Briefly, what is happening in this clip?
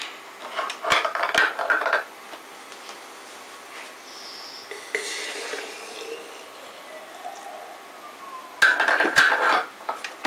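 Metal and plastic clinks and knocks as a small espresso machine's filter holder is taken off, handled and locked back in, and a glass jug is set under the spout.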